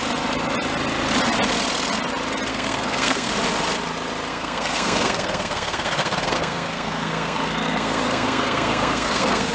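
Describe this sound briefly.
Toro Snowmaster 724 QXE snowblower running under load as it cuts through deep, heavy, refrozen snow and throws it out of the chute.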